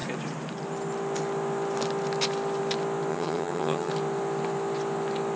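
A steady, unchanging tone starts about half a second in and holds at one pitch, coming from the 5-inch FPV quadcopter hanging in a tree. Faint scattered clicks sit over it.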